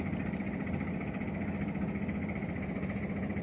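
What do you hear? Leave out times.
A boat's engine running steadily on the river, a constant even hum.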